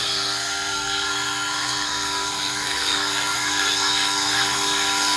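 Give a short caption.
Small electric motor of a radio-controlled boat running at a steady whine. It fades as the boat moves away.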